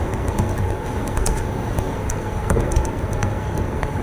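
Typing on a computer keyboard: irregular keystrokes, a few of them clearly louder than the rest.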